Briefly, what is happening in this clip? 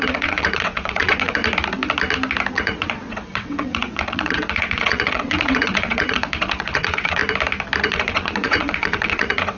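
Tokyo60 mechanical keyboard with Zaku switches being typed on: a few separate keystrokes.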